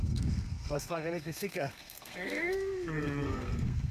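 A low rumble at the start, a short spoken word, then a person's voice holding one long drawn-out vowel that rises and then falls in pitch for about a second and a half.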